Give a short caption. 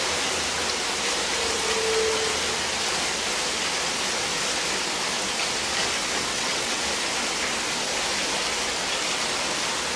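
Steady rain falling and splashing on surfaces.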